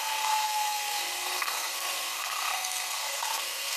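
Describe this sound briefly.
A few light clicks and knocks as hand tools and an opened computer power supply are handled and set down on a workbench, over a steady hiss.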